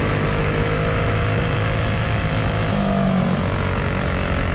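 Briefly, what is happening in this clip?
Racing kart's single-cylinder four-stroke engine heard from on board, running hard at high revs.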